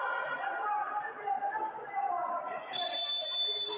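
Voices calling out across a large, echoing gym hall. About two and a half seconds in, a single high, steady whistle blast sounds and is held for more than a second.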